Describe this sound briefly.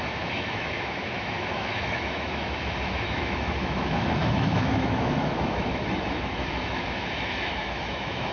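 Indian Railways express train running through a station at speed.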